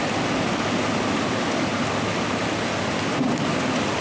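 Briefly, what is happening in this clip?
Steady rain falling on trees and ground, an even hiss, with little wind yet.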